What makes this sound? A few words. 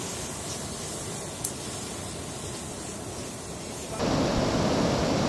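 river rapids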